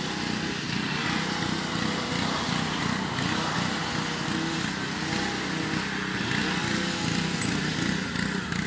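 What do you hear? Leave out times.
Small petrol engine of a walk-behind yard machine working a dirt patch in the lawn, running steadily with its pitch repeatedly dipping and recovering as it takes load.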